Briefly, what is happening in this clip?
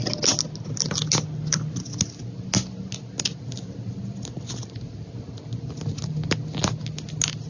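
Fingernails and pliers working a small clear plastic Toy Mini Brands capsule packed with powder.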